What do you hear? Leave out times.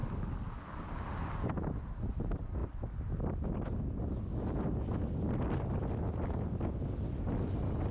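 Wind buffeting the body-worn GoPro Hero8's microphone, a heavy low rumble throughout, with passing road traffic swelling in and out several times.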